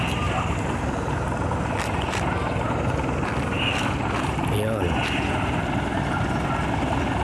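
Steady low rumble of outdoor background noise, with a faint voice heard briefly about four and a half seconds in.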